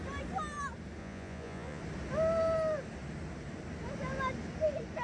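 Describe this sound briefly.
Whitewater rapids of a river-rapids ride rushing steadily around the raft, a continuous even rush of water.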